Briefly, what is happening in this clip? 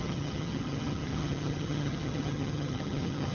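Steady cabin noise of a Boeing 737-800 on approach: the low hum of its CFM56-7B turbofan engines and rushing air, with a few thin steady tones on top.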